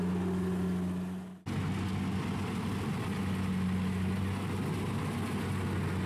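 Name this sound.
combine harvester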